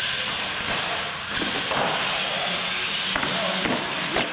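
Retro electric R/C monster trucks launching off the line and running flat out side by side. A loud, steady whine and hiss of their motors, gears and tyres starts abruptly.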